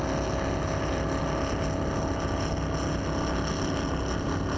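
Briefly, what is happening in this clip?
2002 Formula 292 Fastech powerboat's engines running steadily at high speed, with the rush of the hull across the water.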